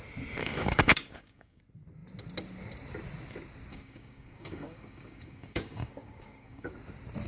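Light clicks and taps of fingers working a bare ground wire and its screw at a dishwasher's metal electrical box, with a cluster of sharper clicks about half a second in and a few scattered ticks after.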